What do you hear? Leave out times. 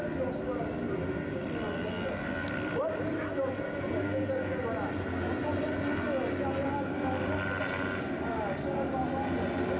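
A pack of 500 cc kart cross buggies racing on a dirt track. Several engines run at once, revving up and down as the cars accelerate and brake through the corners.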